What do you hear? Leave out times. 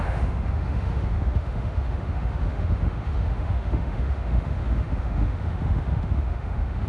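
Wind buffeting on a phone microphone and road noise from a moving car, a dense steady rumble with no speech.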